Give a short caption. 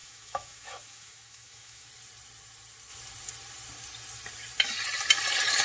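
A wooden spatula clicks and scrapes against a nonstick frying pan while sliced garlic fries quietly in oil.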